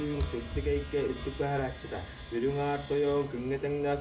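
A man's voice chanting a Sakha blessing verse (algys) in a low, buzzing, throaty tone. It moves in phrases of about a second, with a short pause near the middle.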